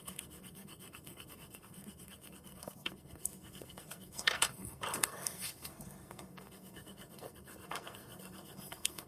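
A coloring tool scratching and rubbing across paper in short strokes, with a few sharper scrapes about four and a half to five and a half seconds in and again near the end.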